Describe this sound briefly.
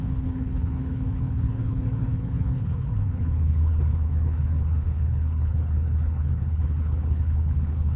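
2016 Blue Bird Vision school bus driving, heard from inside the passenger cabin: the steady drone of its engine and drivetrain under road noise.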